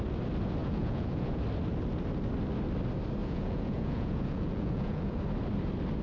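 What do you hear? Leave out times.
Wind blasting over the action-camera microphone of a 2023 Yamaha GP1800R SVHO jet ski running flat out at about 50 to 60 mph, with the supercharged engine under the wind noise as a steady loud rush.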